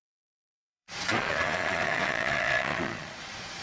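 Race car engine running at steady high revs. It starts suddenly about a second in, holds for about a second and a half, then falls away to a lower rumble. A short click comes just before the end.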